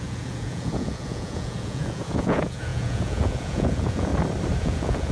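Air rushing and buffeting the microphone in irregular gusts over a steady low hum, from a Carrier packaged heat pump with its indoor blower running.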